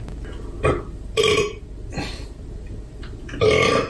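A man burping: a short burp about one and a half seconds in and a louder one near the end, with smaller throat sounds between.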